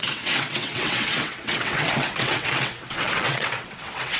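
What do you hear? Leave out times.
Cardboard parcel being unpacked: the box flaps and packing rustle, crinkle and scrape in an irregular run of crackles.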